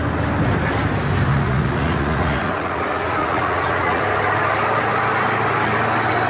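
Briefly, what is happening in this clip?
Monster truck's engine running steadily as the truck drives along a dirt trail.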